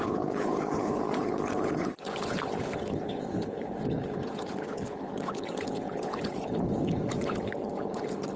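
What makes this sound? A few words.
boat engine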